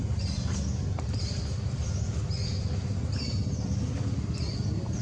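A bird calling over and over: short, high chirping notes with quick pitch sweeps, about once a second, over a steady low rumble.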